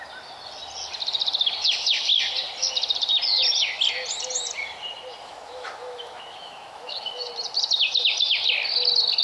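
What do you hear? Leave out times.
Songbird singing.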